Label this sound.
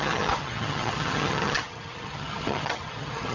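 wok spatula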